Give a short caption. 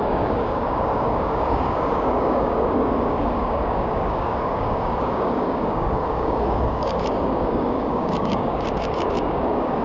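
Steady traffic noise from a busy multi-lane city street.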